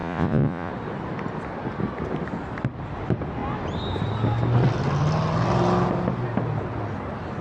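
Distant fireworks shells bursting: four sharp bangs in the first three and a half seconds. A vehicle engine then swells and fades as it passes, about four to seven seconds in.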